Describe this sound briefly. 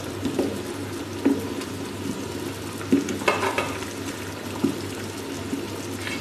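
Boiled besan gatte (gram-flour dumplings) dropped one by one into simmering gravy: a series of soft plops and splashes.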